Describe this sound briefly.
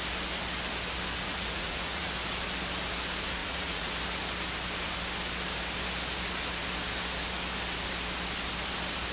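Steady hiss with a low electrical hum underneath, the noise floor of the livestream's audio feed during a silent pause.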